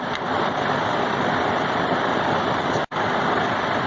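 A steady rushing noise with no clear source. It cuts out briefly twice, and there is one short click about three quarters of half a second in.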